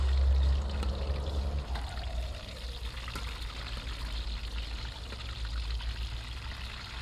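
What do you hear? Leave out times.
Water pouring and trickling into a basin as vegetables are washed by hand.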